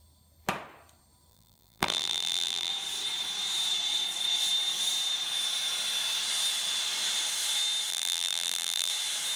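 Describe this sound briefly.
Hand-held brazing torch being lit. A click and a faint gas hiss come first.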